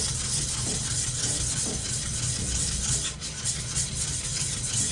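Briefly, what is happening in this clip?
Yanagiba sashimi knife blade rubbed back and forth by hand on a wet whetstone: steel scraping on stone.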